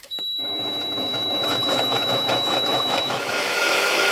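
Kenwood Cooking Chef kitchen machine's blender attachment starting up and blending a liquid pumpkin smoothie mix, its motor noise building steadily. A high steady whine over the first three seconds gives way to a lower motor tone.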